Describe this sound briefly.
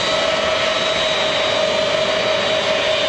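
Large military transport aircraft's engines running steadily: a loud, even rush with a constant high whine and a lower steady hum.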